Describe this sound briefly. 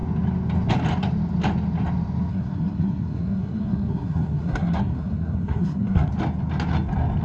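Tata Hitachi crawler excavator's diesel engine running steadily under digging load, with frequent short clanks and knocks as the bucket digs into soil and stones.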